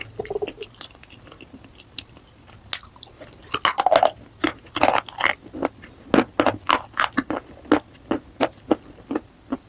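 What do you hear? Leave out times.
Close-miked biting and chewing of hard white chalk chunks.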